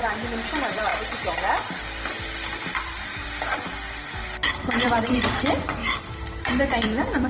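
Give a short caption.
Diced potatoes frying in oil in a kadai, sizzling while a steel spoon stirs them, scraping and clicking against the pan.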